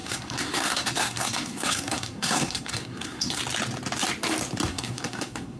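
Foil wrapper of a Prizm football card pack crinkling in the hands as it is torn open, a run of irregular crackles.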